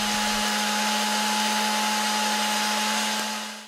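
Battery-powered toy bubble machine's fan motor running steadily, a quiet hum with a whirring hiss, fading out near the end.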